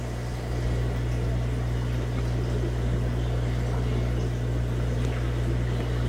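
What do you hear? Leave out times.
Steady low hum of aquarium pumps and filter running, with water bubbling over it.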